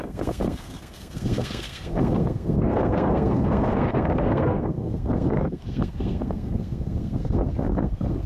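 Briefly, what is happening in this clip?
Gusty wind buffeting the microphone, with the scrape of ski edges carving on hard-packed snow as racers pass through the gates.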